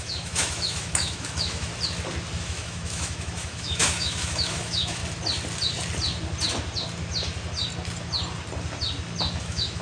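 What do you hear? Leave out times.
Piston and piston rings from a Yamaha Sirius RC engine handled by hand as the rings come off, giving a few sharp metallic clicks.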